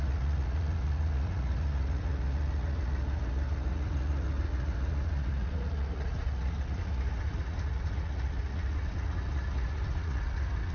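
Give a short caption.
Massey Ferguson 254S tractor's diesel engine running steadily, heard from inside the cab.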